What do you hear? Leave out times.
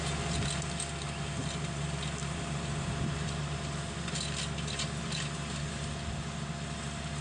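Farm tractor's diesel engine running steadily under load while pulling a mounted precision maize drill at work.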